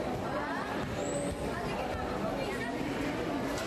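Voices of people talking and calling out over steady background noise.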